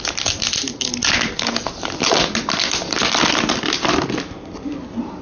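Foil wrapper of a trading-card pack crinkling in repeated bursts as it is opened and the cards are pulled out, going quieter about four and a half seconds in.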